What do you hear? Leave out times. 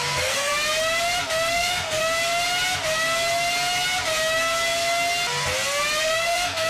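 Formula 1 car engine accelerating through the gears.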